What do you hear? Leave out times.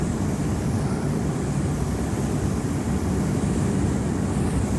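Propeller airliner's engines droning steadily, heard from inside the cabin.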